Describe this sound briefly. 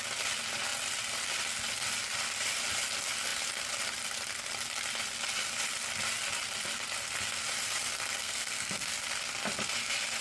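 Rice and diced vegetables sizzling in a nonstick frying pan, stirred and scraped with a silicone spatula that knocks against the pan now and then.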